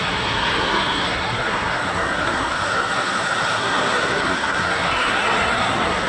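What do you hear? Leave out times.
Bixler RC plane's electric motor and propeller heard from its onboard camera: a whine that steps up and down in pitch as the throttle changes, over a steady rush of wind.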